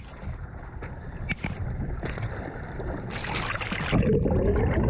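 Wind and water noise on the microphone, then a splash about three and a half seconds in as the action camera goes into the sea, followed by loud, muffled underwater rushing and bubbling.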